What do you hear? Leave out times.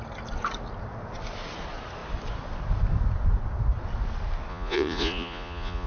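Hot brew poured from a small steel container into a metal camping mug.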